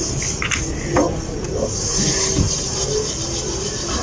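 A small packet crinkling and clicking as it is handled and opened, with a few light taps. A faint steady hiss comes in about two seconds in.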